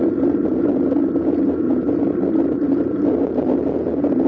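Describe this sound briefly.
Steady wind and road noise picked up by a bicycle-mounted camera while riding, with no breaks.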